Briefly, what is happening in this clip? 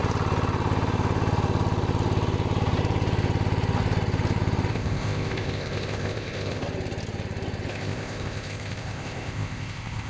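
Single-cylinder petrol engine of a Ferrari walk-behind tractor running steadily while its BCS rotary tiller churns soil.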